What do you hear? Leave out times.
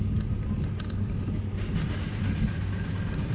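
Bicycle riding along a paved path: a steady rumble of tyres and rattling of the bike picked up by the bike-borne camera.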